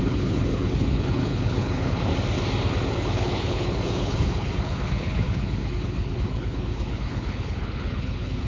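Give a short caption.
Union Pacific diesel locomotive engine running with a steady low drone as the locomotive pulls slowly away, the sound fading gradually.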